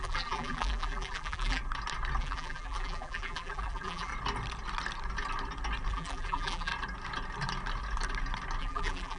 Utena, Lithuania, snowflakes on barbed wire
abandoned soviet army era millitary territory. remaining pieces of barbed wire. contact microphones
1 December 2018